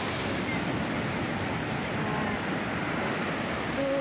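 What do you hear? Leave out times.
Heavy surf from a rough sea breaking on a rocky shore: a loud, steady roar of crashing and washing water.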